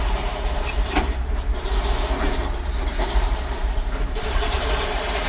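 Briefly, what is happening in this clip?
Log loader's diesel engine running at a logging landing: a steady low rumble.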